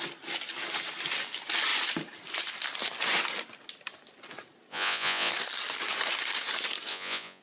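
Crumpled packing material being pulled out of a cardboard box by hand, crinkling and rustling in bursts. It pauses briefly about halfway through, and is loudest in the second half.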